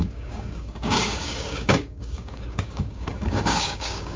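Cardboard box flaps being pulled open and rubbed by hands, with scraping and rustling of the cardboard and the white packing sheet inside, and a few sharp clicks.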